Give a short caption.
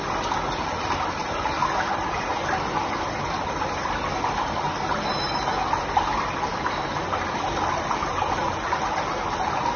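A steady rushing sound like flowing water, with a few faint ticks scattered through it.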